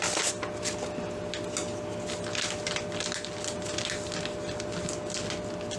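Sheet of paper crackling and rustling with many small irregular crackles as it is pressed by hand and rolled with a hand roller onto a painted book page.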